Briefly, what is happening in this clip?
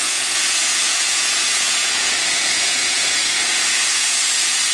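Peppercorn A1 Pacific steam locomotive 60163 Tornado hissing steam from its open cylinder drain cocks as it moves slowly off. The hiss is loud and steady throughout, with no distinct beat of exhaust beats.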